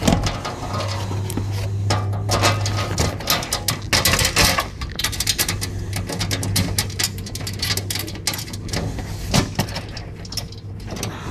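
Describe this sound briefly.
Scattered small metallic clicks and rattles as an aluminum skid plate is held against a car's underbody and its mounting bolts are threaded in finger tight by hand, over a steady low hum.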